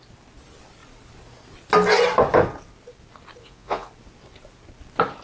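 A ladle scraping and knocking against a metal cooking pot while thick ground-beef sauce is scooped out: a cluster of scrapes and knocks about one and a half seconds in, then single sharp taps about three and a half seconds in and again a second and a half later.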